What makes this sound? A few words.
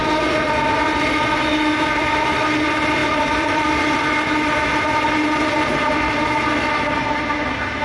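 machine drone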